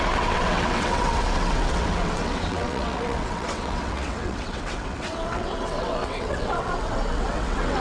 at the moment the most vivid area in small village
Višnjan, Croatia, 12 July 2014, 14:14